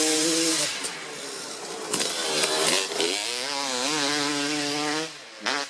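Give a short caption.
2003 Kawasaki KX250's single-cylinder two-stroke engine, fitted with an FMF Gnarly pipe and Pro Circuit Shorty 304 silencer, revving hard, its pitch climbing and dropping again and again.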